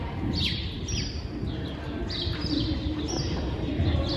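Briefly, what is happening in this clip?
Small birds chirping.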